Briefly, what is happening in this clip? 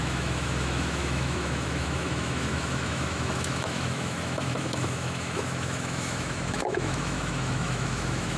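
A steady engine hum running throughout.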